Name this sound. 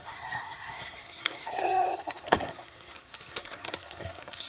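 chick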